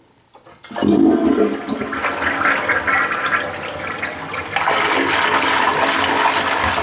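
Toilet flushing: a short click, then about half a second in water rushes into the bowl and swirls down the drain, swelling again about halfway through.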